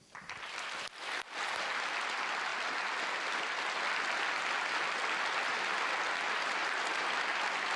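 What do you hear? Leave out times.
Audience applauding.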